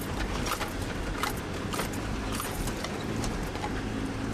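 Mitsubishi Delica 4x4 van climbing a soft sand hill, heard from inside the cab: a steady low rumble of the engine under load, with repeated knocks and rattles as the loaded van bounces over the track.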